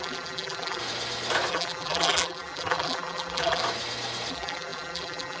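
Milling machine running with a gear cutter spinning through a metal shaft under coolant: a steady motor hum with louder cutting noise about one and a half seconds in and again about three and a half seconds in. The cut is not going right, which the machinist puts down to a tailstock left untightened so the work is pushed back.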